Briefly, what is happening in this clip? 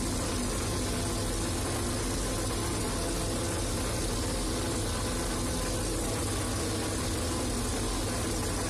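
Fortschritt E-281 self-propelled forage harvester running steadily while it cuts maize, heard from inside its cab: a continuous engine drone over the noise of the machinery.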